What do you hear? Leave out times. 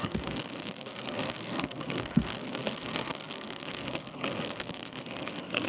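Torrential rain pelting the river surface and the kayak, a dense steady hiss full of close drops ticking on the camera.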